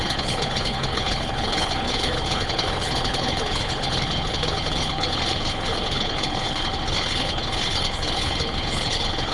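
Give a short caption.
Scania L113CRL single-decker bus's rear-mounted six-cylinder diesel running steadily, heard from inside the passenger saloon, with the East Lancs body and fittings rattling.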